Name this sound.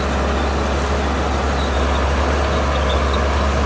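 bulldozer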